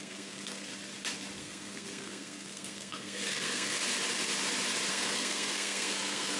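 Rice, vegetables, corn and black beans sizzling in the hot cooking pot of a Ninja Speedi, with a few light spoon taps in the first three seconds. From about three seconds in, a steady, louder sizzle as the mix is stirred.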